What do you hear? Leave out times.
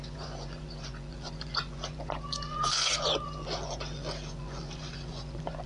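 Close-up eating sounds of a person biting and chewing watermelon.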